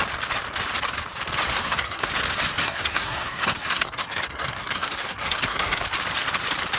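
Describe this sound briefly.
Gale-force storm wind: a loud, continuous rushing hiss that swells and eases with the gusts.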